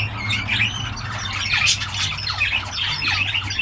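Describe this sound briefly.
Cockatiel grinding its beak: a dense run of fine clicking and scraping mixed with chirps and short rising and falling whistles. Beak grinding is the sign of a content, relaxed bird settling toward sleep.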